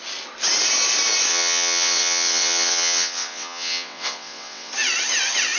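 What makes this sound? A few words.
LEGO motor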